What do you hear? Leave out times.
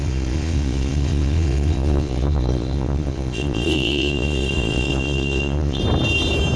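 Road traffic heard from a moving vehicle: a steady low engine and road rumble.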